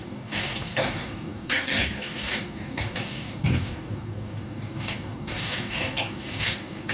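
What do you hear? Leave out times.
Household handling sounds of a room being tidied: a string of irregular light knocks, clicks and rustles as objects are picked up, moved and set down on a table and tatami floor.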